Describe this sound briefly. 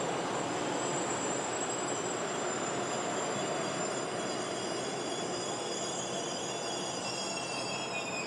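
Locomotive-hauled train rolling through a station: the steady rumble of wheels on rail grows louder as it approaches and passes.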